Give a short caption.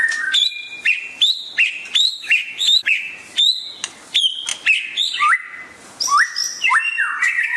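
White-rumped shama singing: a loud, continuous run of varied whistled notes and chirps in quick phrases, with pitch glides up and down and hardly a pause.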